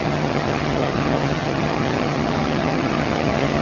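Heavy rain falling steadily, an even, constant hiss of water.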